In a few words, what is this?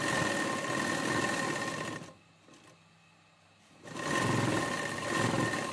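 sewing machine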